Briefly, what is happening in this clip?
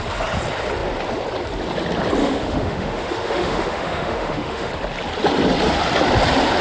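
Small waves washing and splashing over rocky jetty boulders, with wind buffeting the microphone.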